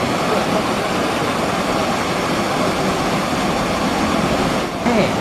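Steady rush of floodwater pouring over a weir and running down a swollen river, dipping briefly near the end.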